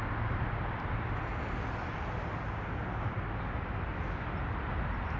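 Steady low rumble with a hiss: outdoor background noise with no distinct event.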